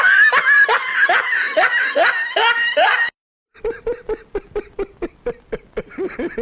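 Loud laughter that cuts off suddenly, then, after a short gap, a man laughing in quick, even 'ha-ha' pulses.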